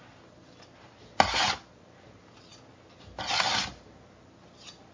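Baked cookies being lifted off a baking sheet and set on a wire cooling rack: two short scraping rustles, about one and a half seconds in and again about two seconds later, then a faint tick near the end.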